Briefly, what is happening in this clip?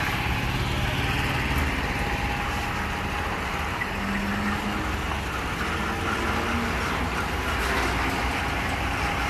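Truck engine running steadily.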